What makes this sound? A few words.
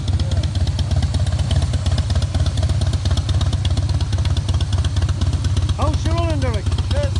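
motorcycle engine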